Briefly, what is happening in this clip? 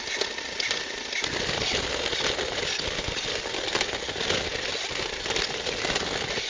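A toy's small electric motor and plastic gears driven at high voltage, running fast with a dense rattling clatter.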